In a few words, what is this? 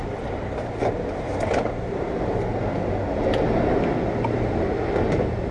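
traffic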